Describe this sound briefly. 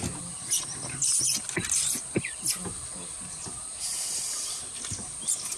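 A steady high-pitched insect drone, broken by scattered sharp clicks and a few short hissing bursts.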